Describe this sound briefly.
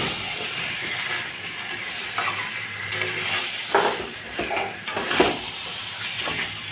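Spiced chicken pieces sizzling in oil in a metal kadai while a metal spatula stirs and turns them, with scattered scrapes and knocks of the spatula against the pan. This is the chicken being browned in its masala (the koshano stage of a Bengali curry).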